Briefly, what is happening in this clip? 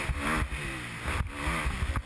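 Motocross bike engine revving up and falling back again and again as it is ridden hard over a dirt track, heard from a helmet camera, with a heavy low rumble and sharp knocks here and there.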